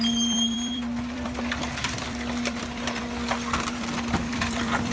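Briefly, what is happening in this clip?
Rear-loading garbage truck's packer blade crushing wooden boards in the hopper: repeated cracks and snaps of splintering wood over a steady hydraulic hum.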